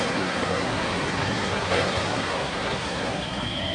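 Steady mechanical drone of heavy trucks running nearby, with a faint thin high whine coming in near the end.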